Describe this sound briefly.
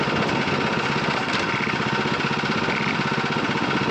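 Rice transplanter's small engine running steadily at idle while seedling mats are loaded onto it, with a few light knocks.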